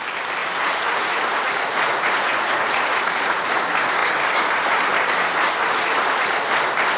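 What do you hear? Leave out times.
Audience applauding.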